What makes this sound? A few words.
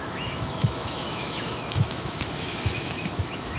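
leaf rustling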